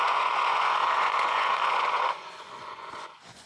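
LRS R8500 restaurant coaster pager's vibration motor buzzing, the pager's plastic case rattling on the wooden desk; the strong buzz drops about two seconds in to a weaker one that dies away near the end. The buzz shows the pager working on its replacement cordless-phone battery.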